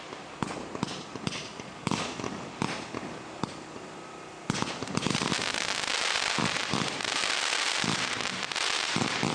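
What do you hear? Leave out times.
Consumer aerial fireworks going off: a quick run of sharp pops.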